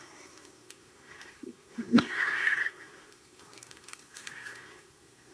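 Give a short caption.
A Great Dane taking a treat from a hand.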